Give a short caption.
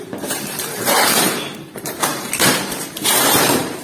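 Scissors cutting and tearing plastic packing tape wrapped around cardboard boxes.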